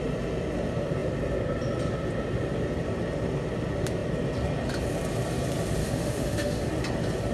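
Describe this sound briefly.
Chopped onions sizzling in hot oil in a steel wok.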